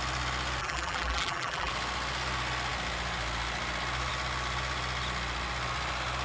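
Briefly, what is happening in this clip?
Mahindra Arjun Novo 605 DI tractor's four-cylinder diesel engine, fitted with an added turbocharger, running steadily under load as it pulls a tine cultivator through the soil.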